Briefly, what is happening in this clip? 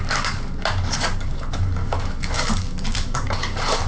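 Foil trading-card pack wrapper crinkling and tearing as it is opened by hand.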